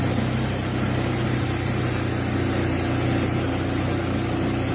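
Motorcycle engine running steadily while riding, under a constant hiss of wind and road noise.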